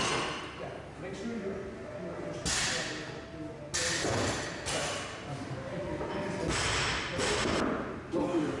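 Barbells and weight plates knocking and clanking on the gym floor about seven times, each hit sharp and then fading in the echo of a large hall, three of them close together near the end.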